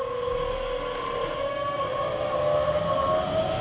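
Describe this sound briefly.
Keisei 3700 series train heard from inside the car.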